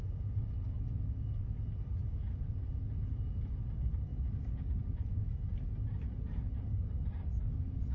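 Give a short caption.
Small airliner's cabin during the takeoff roll.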